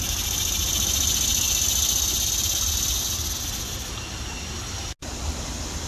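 Steady high-pitched chorus of insects chirring, with no other event standing out. It cuts out for an instant about three-quarters of the way through.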